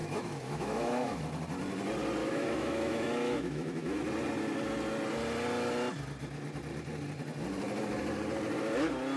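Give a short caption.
Big-block V8 of a 1978 Ford F-250 prerunner, a 575 cubic-inch engine, idling with an uneven, lumpy beat and rising and falling in pitch as it is blipped and the truck pulls out.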